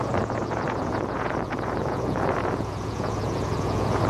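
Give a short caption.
Airboat engine and propeller running under way, the engine speed rising and easing off several times.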